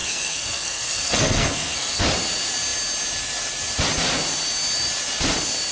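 Gas turbine engine of a drag-racing motorcycle running while the bike stands still: a steady high-pitched turbine whine over a loud rush, with several short louder surges.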